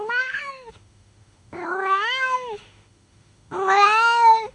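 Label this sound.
cat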